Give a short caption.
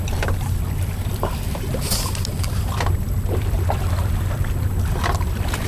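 A boat's engine running with a steady low hum, with wind on the microphone and scattered light clicks and knocks.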